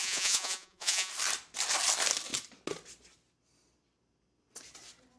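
Long latex modelling balloon being twisted and rubbed by hand while a pinch twist is made, giving rubbery rubbing and twisting noises in several bursts. They stop about three seconds in and start again near the end.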